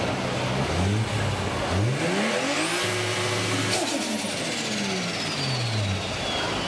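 Tuned Nissan Skyline R34's straight-six, fitted with a large single turbocharger, revved while standing still. It gives a quick blip about half a second in, then climbs and holds at high revs briefly around the middle before falling back to idle. A high turbo whistle rises with the rev and fades slowly after it.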